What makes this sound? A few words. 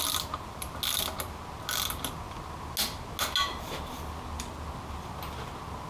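ratchet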